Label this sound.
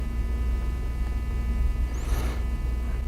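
hum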